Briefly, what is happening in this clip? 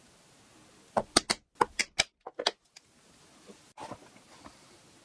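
Sharp knocks from a metal hole punch being struck through small leather discs on a cutting board.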